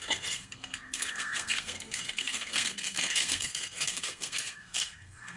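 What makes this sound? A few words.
fish scaling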